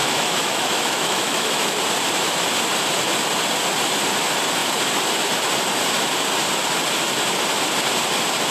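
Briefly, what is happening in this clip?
A waterfall with a drop of over 30 metres, white water pouring down a rock wall: a steady, unbroken rush.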